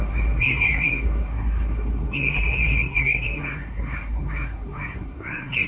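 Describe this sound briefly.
Small birds chirping.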